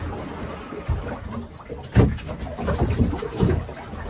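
Sea water lapping and slapping against the hull of a small boat in irregular surges, about one a second, the strongest about two seconds in.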